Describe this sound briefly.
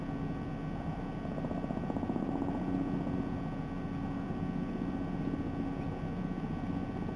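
Steady rumbling outdoor background noise with a faint electrical hum, picked up by a nest camera's microphone.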